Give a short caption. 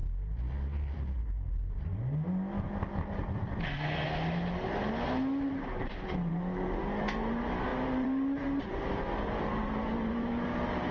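Turbocharged Honda Civic EG6 SiR on a quarter-mile drag run, heard from inside the cabin.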